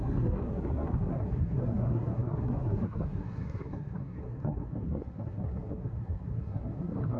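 Strong wind buffeting the microphone of a phone filming from a moving vehicle, over a steady low road-and-engine rumble.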